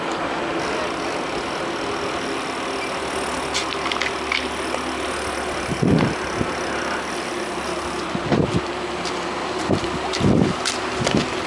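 Bicycle riding along a paved promenade, a steady rushing noise of the ride. Light clicks come near the middle, then several short low thumps in the second half.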